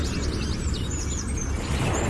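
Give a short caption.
Background nature ambience.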